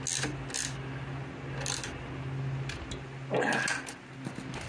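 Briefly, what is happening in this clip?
Hands working on a scooter engine's cables and fittings around the carburettor.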